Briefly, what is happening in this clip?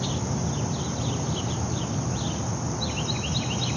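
Park ambience: a steady high drone of insects with scattered short bird chirps over a low rumble of city traffic.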